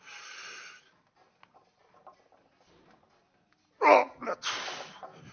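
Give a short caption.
A powerlifter's strained breathing and grunting late in a heavy barbell back-squat set taken to failure.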